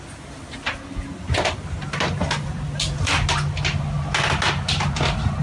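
Footsteps on a wooden boat floor and handling knocks as someone walks through the cabin: a dozen or so irregular clicks and knocks starting about a second in, over a faint low hum.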